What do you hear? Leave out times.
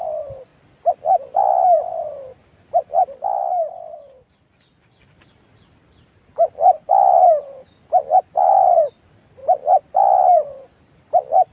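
Spotted dove (tekukur) cooing in repeated phrases of short notes that each rise and fall in pitch.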